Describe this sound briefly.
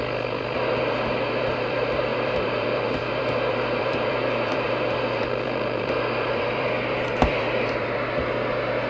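Steady receiver hiss from the speaker of a Midland 77-810 Ready Rescue 27/81 MHz FM CB radio while its channels are stepped through with no signal on them.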